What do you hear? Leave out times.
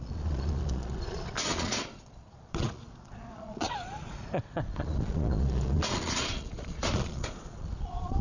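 A BMX bike riding a steel street ramp and rail: several sharp clanks and bangs as the bike strikes the metal, with a steady low rumble between them.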